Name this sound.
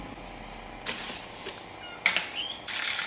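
milk frother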